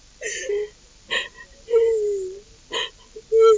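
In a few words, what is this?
woman crying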